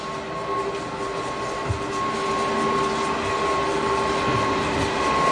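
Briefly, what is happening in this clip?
Factory machinery running: a steady mechanical din with a high whine and a lower hum held at constant pitch, growing steadily louder.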